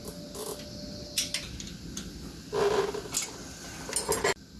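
Hand wrenches clicking and scraping on metal as offset bellhousing dowel pins are locked in position with a spanner wrench and an Allen wrench. There are scattered sharp metallic ticks, a short louder scrape about three seconds in, and a few sharper clicks near the end.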